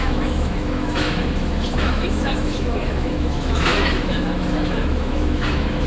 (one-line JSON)
{"title": "vancouver, north harbour, sea bus landing", "description": "sound of the boat motor, slowing down, opening of the doors and people exit thesea bus cabin\nsoundmap international\nsocial ambiences/ listen to the people - in & outdoor nearfield recordings", "latitude": "49.31", "longitude": "-123.08", "timezone": "GMT+1"}